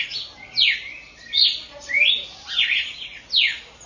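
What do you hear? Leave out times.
Red-crested cardinal singing.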